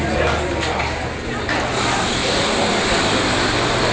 Shífēn St, New Taipei City - soundwalk